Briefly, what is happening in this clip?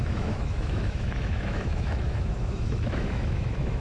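Wind buffeting the camera microphone and knobby mountain-bike tyres rolling over a dirt singletrack, a steady loud rumble with scattered clicks and rattles from the bike over bumps.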